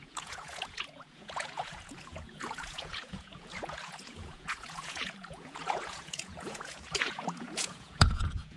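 Kayak paddle strokes in calm river water: irregular splashes and drips from the blades. There is one sharp knock near the end.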